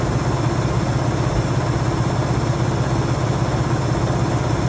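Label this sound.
washing machine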